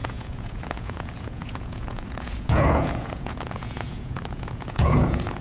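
Sledgehammer striking a large rubber tractor tire: two heavy blows a little over two seconds apart, each a sudden hit that fades within about a second.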